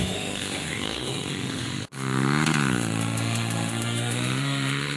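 Small pit bike engines running and revving, their pitch gliding up and down. The sound drops out for an instant about two seconds in. After that, one engine rises and falls in pitch and then holds steady.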